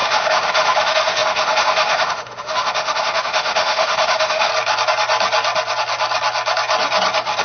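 Hand wire brush scrubbing rust and corrosion off the threaded pipe on top of a water heater: a fast, steady scraping with a brief pause about two and a half seconds in.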